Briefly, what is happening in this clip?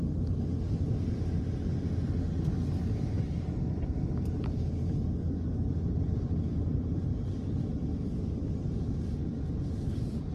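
Vehicle driving on an unpaved dirt and gravel road, heard from inside the cab: a steady low rumble of engine and tyres, with a few sharp clicks and knocks now and then.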